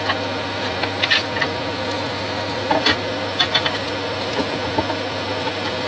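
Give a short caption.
Pancake frying in a non-stick pan on a gas hob, over a steady low buzz.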